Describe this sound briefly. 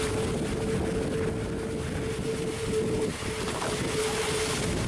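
Wind buffeting the microphone and water rushing along the hulls of a Hobie Tiger catamaran sailing fast in strong wind.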